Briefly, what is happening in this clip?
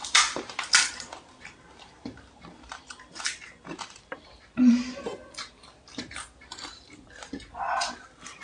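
Crisp pani puri shells cracked open with the fingers and eaten: irregular cracks and crunches with chewing, and now and then a clink of steel bowls and spoons.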